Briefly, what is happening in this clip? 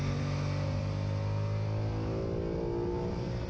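Sport motorcycle's engine at full track pace, its pitch repeatedly climbing and dropping as the rider accelerates, shifts and brakes for corners, over a constant rush of wind.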